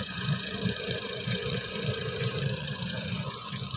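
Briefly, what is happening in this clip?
Excavator's diesel engine and hydraulics working steadily as it scoops sand and tips it into a tractor trolley, with a few sharp knocks.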